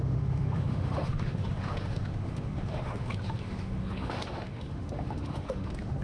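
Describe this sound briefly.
Wind rumbling on the microphone over shallow rippling water, with scattered small splashes and ticks.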